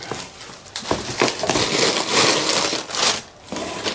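Bubble wrap and plastic packaging crinkling and rustling as packed parts are handled in a cardboard box, with a few light knocks.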